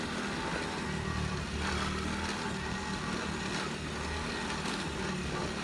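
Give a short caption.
ATV engine running steadily while riding.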